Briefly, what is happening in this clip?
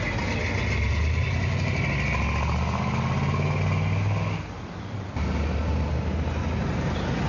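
Classic and hot-rod cars driving slowly past one after another, their engines running with a deep, loud exhaust note.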